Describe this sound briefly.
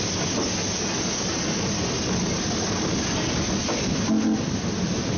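Southern 630, a 2-8-0 steam locomotive, running slowly, heard from inside its cab: a steady mix of high hiss and low rumble from the moving engine.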